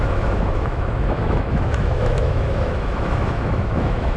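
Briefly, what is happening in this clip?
Yamaha XMAX scooter's single-cylinder engine running while riding, with wind and road noise.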